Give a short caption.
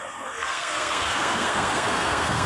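Sea surf washing ashore in a steady rush, with wind buffeting the microphone in low rumbles.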